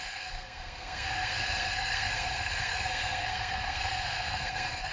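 Motorcycle running at road speed with a steady hum over a rumbling rush of wind and road noise. It dips briefly about half a second in, then carries on evenly.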